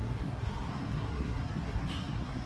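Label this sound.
ambient noise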